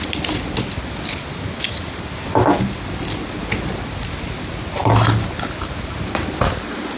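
Soft, sticky slime being squeezed, pressed and pulled apart by hand, making scattered small clicks and pops. There is a louder squelch about two seconds in and the loudest one about four and a half seconds in.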